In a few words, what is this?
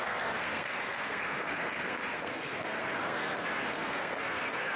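applause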